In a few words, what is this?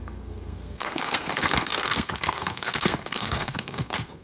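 plastic packaging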